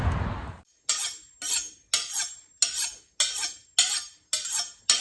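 A kitchen knife being honed on a sharpening steel: short, bright metallic scrapes of blade along rod, about two strokes a second. Before that, a rushing noise cuts off suddenly just under half a second in.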